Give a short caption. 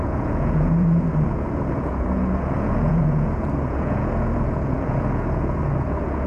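Diesel engine of a Komatsu D31P crawler bulldozer running steadily while working.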